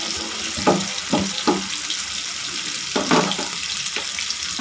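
Coated paneer cubes deep-frying in hot oil in a frying pan: a steady sizzle, with five short sharp clicks through it.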